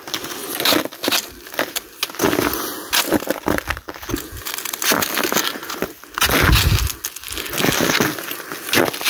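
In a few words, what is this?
footsteps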